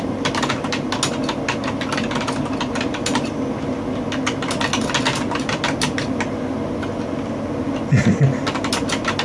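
Typing on a computer keyboard: a run of quick key clicks over a steady low hum, as a chat message is entered. About seven and a half seconds in there are three quick, louder low sounds.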